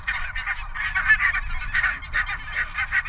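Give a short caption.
Geese honking in a dense, continuous chorus of overlapping calls.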